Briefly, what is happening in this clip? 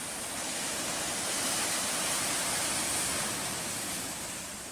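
Sea surf washing against a rocky shore.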